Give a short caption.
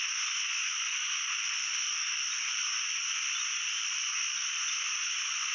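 Dense, steady night chorus of many frogs, including narrow-mouthed frogs, calling across a flooded pond.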